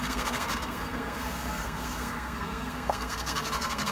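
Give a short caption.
Dry pastel stick rubbing and scratching faintly on paper.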